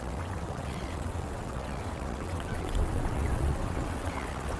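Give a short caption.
Outdoor lakeshore ambience: a steady rushing noise.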